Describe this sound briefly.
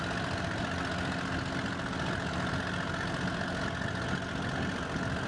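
Diesel multiple unit's engine running steadily under power, with the rolling noise of the moving train, heard from an open carriage window.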